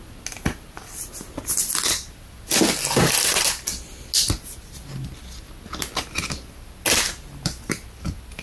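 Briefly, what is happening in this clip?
Trading card and clear plastic card holder being handled: faint, scattered rustles and clicks of card stock against plastic.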